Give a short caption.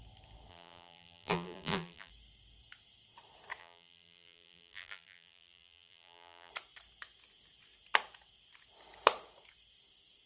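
Irregular sharp clicks and knocks of the plastic case and battery of a Garmin Alpha 100 handheld GPS being handled and fitted back together.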